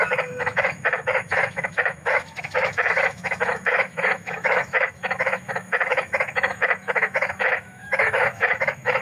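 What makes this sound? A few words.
frog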